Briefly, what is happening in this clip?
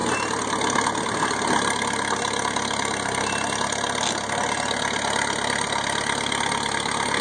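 Crawler loader's engine running steadily as the machine tracks forward and pushes a crushed pickup, with a few short sharp metal clanks.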